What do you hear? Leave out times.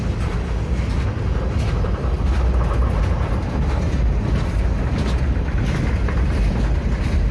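Freight cars of a CSX mixed freight train rolling past: a steady low rumble of steel wheels on rail.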